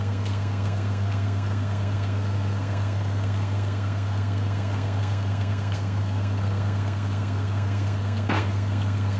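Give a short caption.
Chicken and vegetable stew simmering and bubbling in a steel wok. A wooden spatula knocks against the pan a few times, over a steady low hum.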